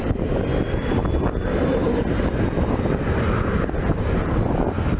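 Wind buffeting the microphone in a steady low rumble, over the engines of distant business jets running as they taxi. A faint high whine comes through in the first two seconds.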